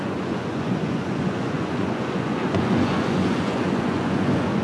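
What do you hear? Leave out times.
Waves breaking and churning in rough surf, a steady rush, with wind buffeting the microphone.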